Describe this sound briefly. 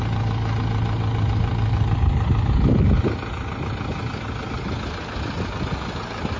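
Mitsubishi Canter's 4D33 four-cylinder diesel engine idling steadily.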